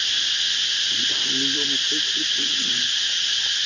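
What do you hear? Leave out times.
A steady, high-pitched drone of insects calling in chorus.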